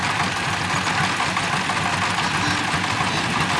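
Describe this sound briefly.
A two-wheel walk-behind tractor's single-cylinder diesel engine running steadily, with a chattering, knocking note and no revving up or down.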